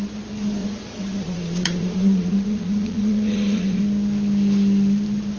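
A steady low hum with faint overtones, holding one pitch, with a single sharp click about one and a half seconds in.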